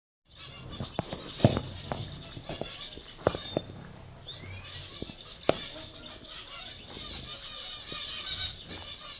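Flock of zebra finches calling with many high, rapid chirps that grow busier near the end, along with wing flutters and several sharp taps, the loudest about one and a half seconds in. The sound starts about half a second in.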